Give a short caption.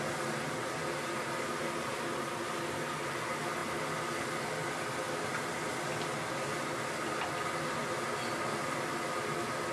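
Steady hum of kitchen machinery with several steady tones.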